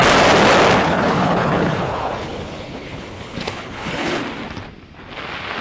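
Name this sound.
wind noise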